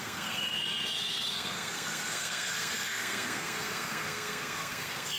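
Sonex 303 walking-foot industrial sewing machine running on its belt-driven servo motor, stitching a leather strip, with a motor whine rising in pitch about two seconds in.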